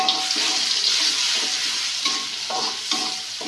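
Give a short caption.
A metal spatula scraping and tapping in a wok while food fries and sizzles in hot oil.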